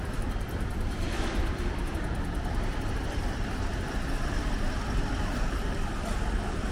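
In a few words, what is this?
road traffic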